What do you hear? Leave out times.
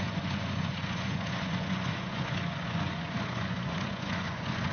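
Vervaet Beet Eater 617 self-propelled sugar beet harvester at work, its engine and machinery running steadily and loudly.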